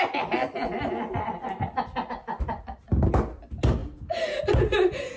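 A man and a woman laughing together, with four or five sharp thumps in the second half.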